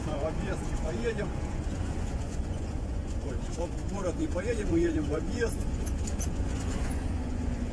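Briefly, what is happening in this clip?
Steady engine and tyre noise inside the cabin of a car driving on a highway.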